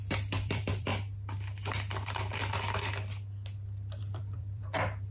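Foil yeast sachet crinkling and crackling in the hands as the dry yeast is shaken out of it, a dense run of small crackles that thins out after about three seconds, with one more crinkle about five seconds in. A steady low hum runs underneath.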